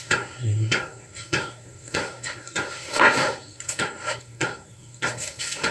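Kitchen handling noises: scattered small taps and clicks of garlic cloves and a knife on a wooden chopping board, with one sharp knock about three seconds in.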